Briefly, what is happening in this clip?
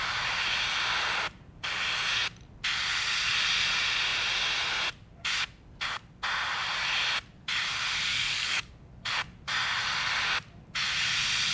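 Airbrush spraying paint in about a dozen short hissing bursts as the trigger is pressed and released, with brief pauses between bursts.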